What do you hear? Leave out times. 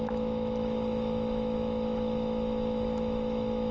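Steady electrical hum made of several constant tones.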